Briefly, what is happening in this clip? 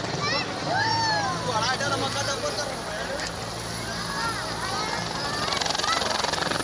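A helicopter's steady drone under the chatter and shouts of a large crowd of spectators.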